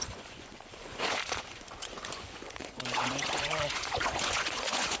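Water splashing and sloshing in an ice-fishing hole as a walleye is hand-lined up through it, with crunching of wet slush and ice under the angler's hands. A man gives short vocal exclamations midway and near the end.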